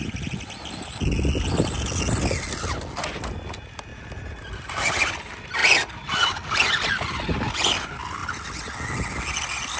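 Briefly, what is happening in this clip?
Electric motor of a SkyRC SR5 1/4-scale RC dirt bike whining, its pitch rising and falling as the bike speeds up and slows down. A few dull low rumbles come and go.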